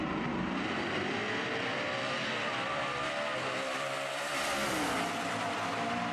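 Two drag-race cars launching off the line and accelerating hard down the strip at full throttle. The engine pitch climbs and dips once about five seconds in.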